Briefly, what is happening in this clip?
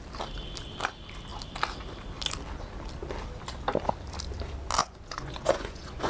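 Close-miked eating sounds: sharp crunchy bites and chewing of fried food, with irregular crunches throughout.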